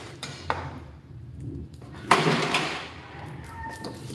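An old plastic drum head being lifted off a tom shell and handled: a few light clicks, then a brief, louder crinkling scrape a little over two seconds in.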